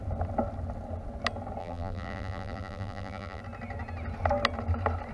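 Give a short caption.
Wind rumbling and buffeting on the microphone of a moving camera, in uneven gusts.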